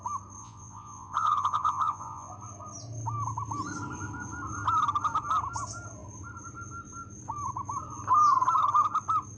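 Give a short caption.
Zebra dove (perkutut) cooing.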